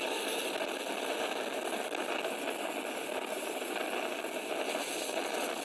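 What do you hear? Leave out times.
Tinny, raspy engine and exhaust sound of a diesel bus accelerating just ahead, with steady road and traffic noise.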